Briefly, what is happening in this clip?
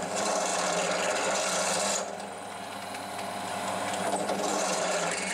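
Benchtop drill press running steadily as a small twist bit bores into a wooden handle.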